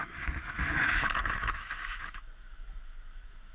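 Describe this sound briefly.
Scuba diver breathing through a regulator underwater.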